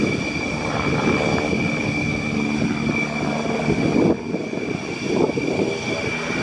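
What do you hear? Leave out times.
Dassault Rafale's twin Snecma M88 jet engines running at low taxi power: a steady high whine over a rough rumble.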